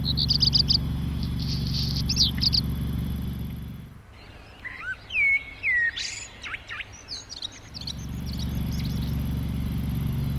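Songbirds chirping and singing: a quick run of repeated high notes at the start, then scattered calls and a cluster of varied whistles and sweeping notes in the middle. A steady low rumble runs underneath, dropping out for a few seconds in the middle.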